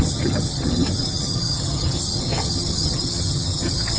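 Steady, high-pitched chirring of insects, with one short click at the very start.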